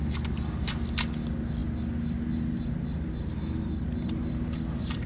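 Field insects chirping in short, broken high-pitched trills over a steady low hum, with scattered sharp clicks that grow more frequent near the end.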